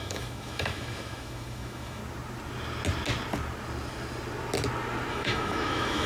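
Scattered sharp clicks and taps from hands handling craft materials, about seven in all at uneven intervals, with a faint hum behind.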